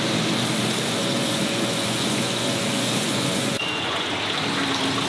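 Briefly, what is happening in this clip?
SE-A stainless hood-type commercial dishwasher running its hot-water wash: water spraying inside the cabinet as a steady rush, with a faint pump hum.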